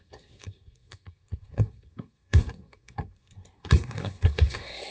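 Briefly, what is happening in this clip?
Hard plastic toy capsule being handled and pried at to get it open: irregular clicks, taps and knocks.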